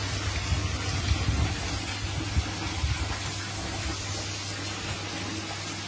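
Chicken pieces deep-frying in hot oil in a kadai, a steady loud sizzle with small crackles as they are stirred. A steady low hum runs underneath.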